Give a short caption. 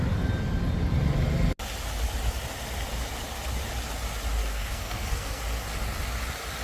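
Outdoor city street ambience dominated by road traffic noise.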